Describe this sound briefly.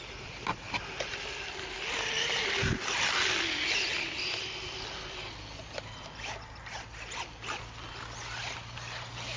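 Brushless electric motor of a Losi 1/4-scale RC motorcycle whining, its pitch wavering up and down with the throttle as the bike runs across rough grass.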